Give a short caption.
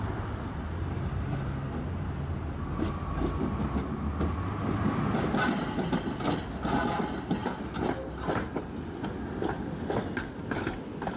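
A Tatra T3-VPSt tram approaching and passing close by, running along with street traffic.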